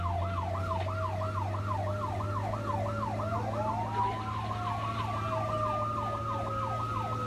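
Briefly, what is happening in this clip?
Fire truck sirens in use while responding to a fire alarm.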